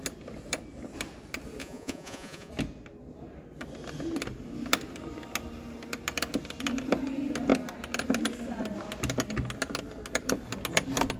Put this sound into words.
Sound effects > Objects / House appliances
WNDWHdwr-Samsung Galaxy Smartphone, MCU Window with Compliant Handle, Crank Open, Close Nicholas Judy TDC
A window with compliant handle cranking open and closed. Recorded at The Home Depot.
close, compliant, crank, foley, handle, open, Phone-recording, window